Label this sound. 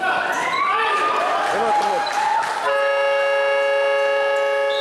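buzzer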